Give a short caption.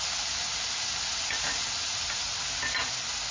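Ground lean pork and chopped wood ear mushrooms sizzling steadily in a metal frying pan as they are stir-fried, with a few light taps and scrapes of a wooden spatula and chopsticks against the pan.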